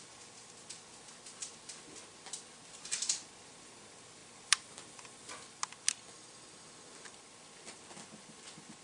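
Scattered light clicks and ticks from Yorkshire terrier puppies scampering and playing among plush toys, with a brief cluster about three seconds in and three sharper clicks around the middle.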